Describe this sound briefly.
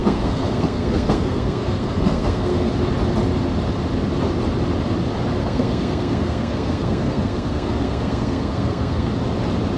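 A passenger train running into a station, heard from inside the car: a steady rumble of wheels on rail with a steady hum, as the train slows almost to a stop.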